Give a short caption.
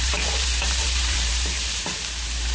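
Chopped bell pepper, onion and tomato sizzling steadily in a frying pan in oil and chicken marinade, being stirred, with a utensil clicking sharply against the pan now and then.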